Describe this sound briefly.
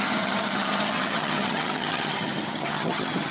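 Ford 8210 tractor's six-cylinder diesel engine running under load while it pulls a reversible plough.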